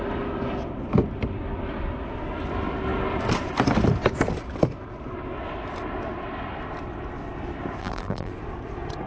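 Steady wind rumble on the microphone over open water, with a single knock about a second in and a burst of splashing and knocks from about three and a half to five seconds as a summer flounder is scooped thrashing into a landing net alongside a kayak.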